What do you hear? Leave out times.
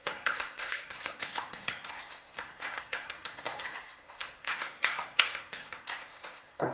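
A deck of oracle cards being shuffled by hand: an irregular run of short, soft card clicks and slaps.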